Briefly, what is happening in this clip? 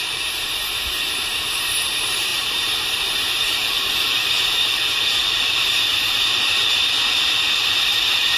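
Leonardo AW139's PT6C-67C turboshaft engine starting.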